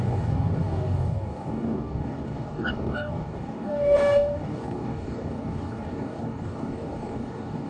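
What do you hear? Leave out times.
Detroit Diesel Series 60 diesel engine of an MCI D4000 coach heard from the rear of the cabin.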